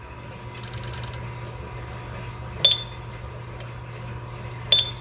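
Honeywell alarm panel keypad giving two short high beeps with a click as its keys are pressed, about two seconds apart, over a low steady hum.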